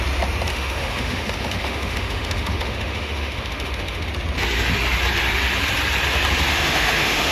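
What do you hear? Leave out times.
Hornby OO gauge APT model train running along the track: a steady low motor hum with wheel-on-rail hiss and scattered faint clicks.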